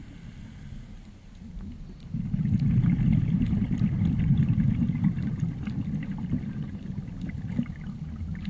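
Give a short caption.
Scuba diver breathing through a regulator, heard underwater.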